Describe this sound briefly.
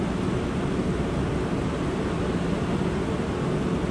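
Fire apparatus engines running steadily at a crash scene: a constant low drone with no change in pitch.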